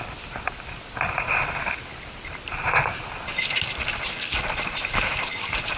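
Footsteps crunching through dry fallen leaves on a forest trail, a dense crackling that starts about three and a half seconds in. A few short, quieter sounds come before it.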